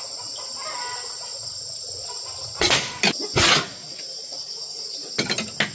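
A bow shot: loud sharp snaps and knocks about two and a half seconds in as the arrow is loosed and strikes, with a few lighter clicks later. Crickets chirr steadily throughout.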